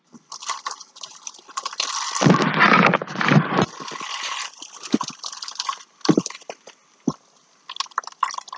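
Kitchen faucet running into the sink while a small catfish is rinsed under the stream by hand, with irregular splashes and knocks of handling, loudest about two and a half seconds in.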